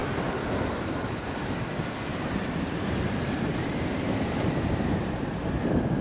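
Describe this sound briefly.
Steady rushing wind noise from the airflow over the microphone of a paraglider pilot in flight.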